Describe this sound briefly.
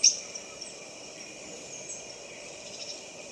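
Small songbirds chirping, played back from a bird video for cats.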